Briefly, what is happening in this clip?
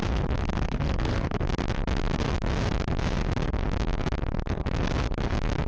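Loud, steady wind rumble on the microphone of a camera riding on a moving bicycle.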